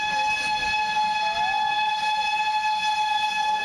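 A steam locomotive's whistle blowing one long, steady blast at a single pitch.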